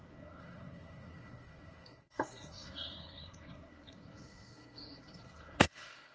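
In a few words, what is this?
air rifle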